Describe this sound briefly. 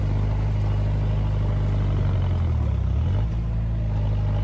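Komatsu D20A bulldozer's diesel engine running steadily.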